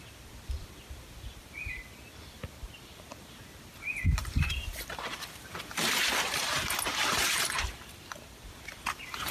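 Outdoor garden ambience with a few faint bird chirps, a couple of low handling bumps a little after three and a half seconds in, and a loud noisy burst lasting about two seconds from about five and a half seconds in.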